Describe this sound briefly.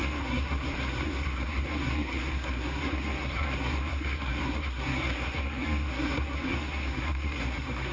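Steady in-flight noise of an open-frame ultralight aircraft: a loud, even rush with a deep rumble underneath, unchanging throughout.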